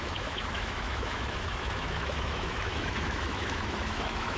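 Steady rush of water pouring from a drainage outflow pipe into shallow water.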